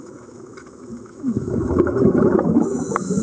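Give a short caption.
Underwater recording of a diver breathing.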